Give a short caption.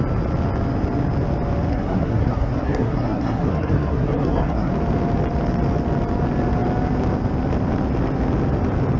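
Thunder Roadster race car's engine running hard at racing speed, heard through an onboard camera with heavy wind and road noise.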